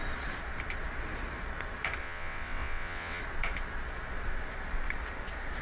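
Computer mouse button clicks: a handful of short single and double clicks, spaced about a second apart, as objects are selected and a menu command is chosen. They sit over a steady low hum and hiss from the recording.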